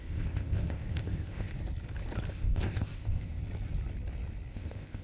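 Mountain bike riding over a rough trail: wind buffeting the microphone as a low rumble, with the bike rattling and knocking over bumps, the hardest jolt about two and a half seconds in.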